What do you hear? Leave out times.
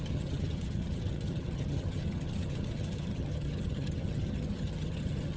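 Steady in-cabin drone of a vehicle driving at motorway speed on a wet road: engine hum under a constant wash of tyre and road noise.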